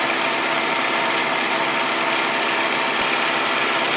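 Milling machine running steadily, its center-cutting end mill cutting a keyway slot into a metal shaft: a constant hum and whine that does not change through the cut.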